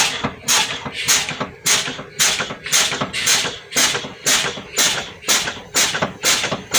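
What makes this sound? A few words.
air brakes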